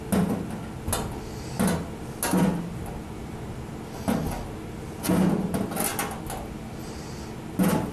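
Metal lint screen of a 1956 Whirlpool Imperial dryer being handled during cleaning: a series of sharp, irregular knocks and clicks, about eight of them, spread unevenly through the stretch.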